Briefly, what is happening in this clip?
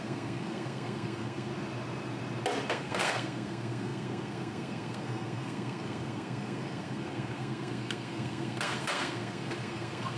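Restaurant kitchen ambience: a steady fan hum with a thin high whine, broken by a few sharp clinks and knocks of dishes and utensils.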